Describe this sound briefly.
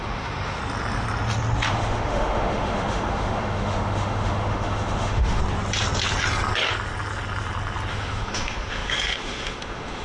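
A pickup truck being refuelled at a fuel pump.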